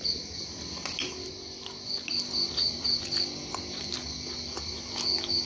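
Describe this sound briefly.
Crickets chirping.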